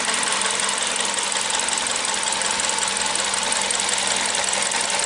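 Toyota Corolla VVT-i four-cylinder engine idling, heard close up in the open engine bay, with a fast, even ticking over a steady hum. The idle holds steady here.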